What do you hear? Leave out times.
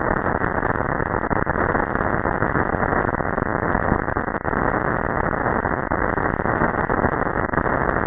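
Constant, very loud static-like noise at full volume, muffled with no treble at all. It holds unchanged, with no pitch and no breaks.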